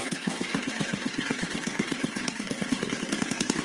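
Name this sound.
small engine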